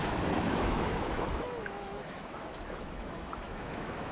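Small waves washing and breaking in the shallows, with splashing as someone wades in through the surf, and wind on the microphone. The wash is louder for about the first second and a half, then softer.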